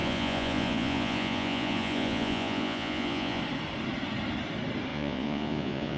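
Pressure washer spraying water in a steady hiss over the low hum of its motor, rinsing dirt off a Jeep's wheels and fender wells.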